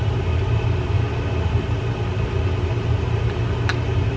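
Steady low mechanical hum, like a fan or other running machine, with two light clicks near the end as the metal reel parts are handled.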